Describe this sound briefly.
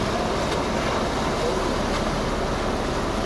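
Jeep Wrangler Rubicon Unlimited driving through creek water: the engine runs steadily under a constant rush of noise, with a few faint knocks.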